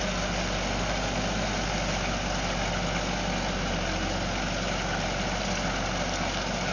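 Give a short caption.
Diesel engine of a heavily loaded light truck running steadily under load as it crawls through deep mud.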